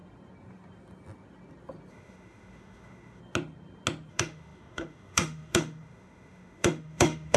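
Chisel struck with a hammer to chop into a wooden board: nine sharp, ringing blows in three quick groups of three, starting about three and a half seconds in.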